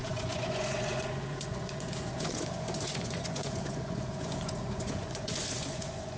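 Outboard boat motor running steadily at low speed, with several sharp knocks and scrapes over it, the loudest about two and a half seconds in.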